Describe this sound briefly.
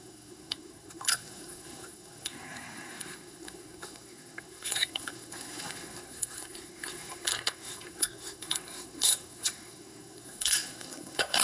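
Light metallic clicks and ticks of an Allen key turning the grip screw into a shotgun's lower receiver.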